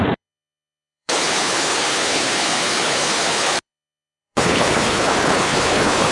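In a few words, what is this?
waterfall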